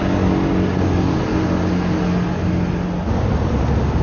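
City street ambience carrying a nearby motor vehicle's engine as a low steady hum, which drops away about three seconds in.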